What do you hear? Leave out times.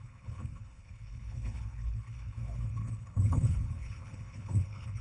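Outrigger canoe under paddle, heard from a camera mounted on the hull: a steady low rumble of wind and water buffeting the mount, with a few sharp knocks scattered through.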